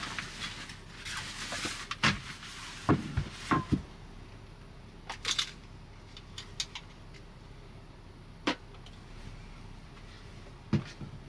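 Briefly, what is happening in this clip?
Steady low background hum.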